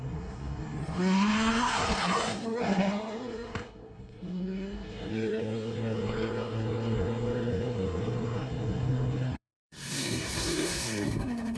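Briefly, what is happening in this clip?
A car's engine heard from inside the cabin, climbing in pitch under hard acceleration.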